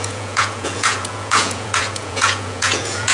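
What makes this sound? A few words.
utensil tapping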